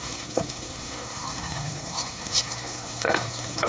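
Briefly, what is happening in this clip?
Wooden spoon stirring thick breadfruit porridge in a metal saucepan, knocking and scraping against the pot in short, irregular strikes, over a faint steady hiss.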